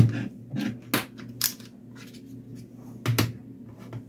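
Handling of a handheld multimeter and its clip-lead wires on a desk: a series of sharp clicks and knocks, the loudest just after the start and another about three seconds in.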